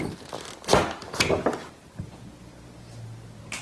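Paper rustling and sharp taps as a large spiral-bound flip-chart page is turned over and settles; the loudest, sharpest tap comes about a second in. After about two seconds only a faint low hum is left.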